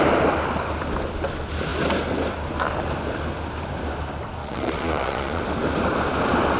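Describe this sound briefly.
Sea waves washing onto the shore: a rushing hiss that swells and fades in slow surges, with a few faint clicks in between.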